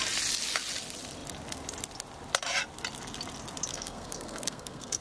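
Carrots and snap peas sizzling in plenty of oil in a skillet over a wood campfire, the heat too high. The sizzle is loud at first and dies down after about a second, with scattered sharp clicks and crackles.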